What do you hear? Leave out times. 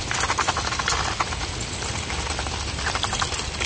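Ducks pecking and dabbling at dry pellet feed in a plastic dish: a rapid, irregular clicking and rattling of bills in the feed.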